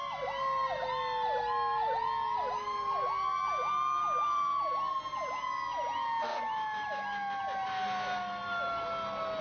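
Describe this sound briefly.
Several fire engine sirens sounding together as the trucks pass.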